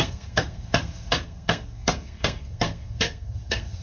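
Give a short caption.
Steady hammering.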